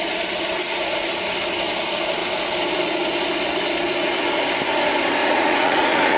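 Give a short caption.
Heng Long Leopard 2A6 radio-controlled model tank running.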